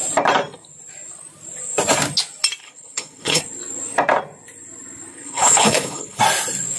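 Metal tools and outboard motor parts clinking and knocking in short, scattered bursts while the engine is being taken apart.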